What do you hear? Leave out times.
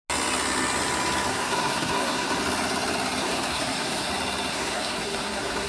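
Diesel engine of a single-drum road roller running steadily as the roller compacts a gravel road base, growing gradually fainter as it drives away.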